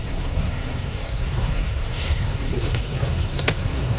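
Chunks of charcoal clicking and scraping now and then as hands press them into a clay orchid pot, over a steady low rumble.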